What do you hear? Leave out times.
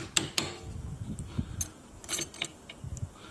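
Small hammer tapping a steel pin punch to drive the pins out of a Victorinox knife's side plate, the knife resting over a recess drilled in a wooden block.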